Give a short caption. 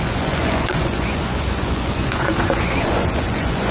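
Insects stridulating in grass.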